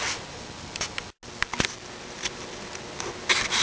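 Handling noise: soft rubbing and scraping with a few light clicks, broken by a sudden cut to silence about one and a half seconds in, with a louder rub near the end.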